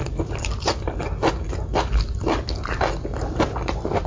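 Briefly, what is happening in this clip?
Close-up chewing of a hand-fed mouthful of rice and beef, many small crunches and mouth clicks in an uneven stream.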